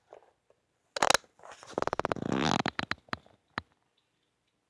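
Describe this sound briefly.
Clock radio cassette player's buttons clicking under a finger.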